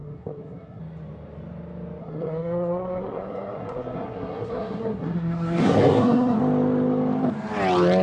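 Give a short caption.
Tuned hatchback cars, a VW Golf and a Ford Focus among them, accelerating hard one after another, each engine note climbing and dropping back through several quick upshifts.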